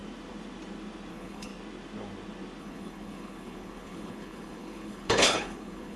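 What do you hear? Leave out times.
Spoon and jar clattering as minced garlic is spooned into the ramyeon.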